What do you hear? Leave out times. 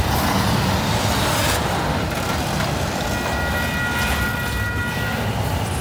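Double-stack intermodal container train rolling past on well cars: a steady low rumble of steel wheels on rail.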